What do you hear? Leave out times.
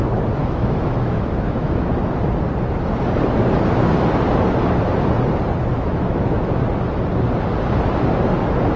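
Ocean surf washing onto a shore.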